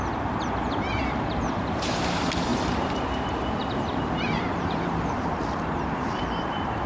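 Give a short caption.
Waterside bird calls.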